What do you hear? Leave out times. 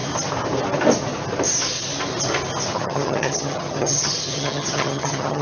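AFM 540A case-making machine running in steady production.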